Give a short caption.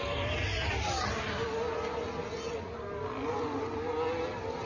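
Racing car engines on a circuit, their pitch sliding as the cars pass.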